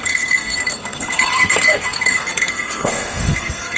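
Catfish clonk (Wallerholz) struck into the water beside the boat, a few hollow, separate plopping strokes made to draw wels catfish to the bait.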